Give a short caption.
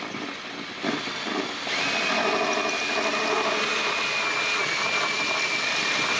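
Cordless drill spinning a bi-metal hole saw through the aluminum wall of a trailer, a steady grinding cut with a thin high whine.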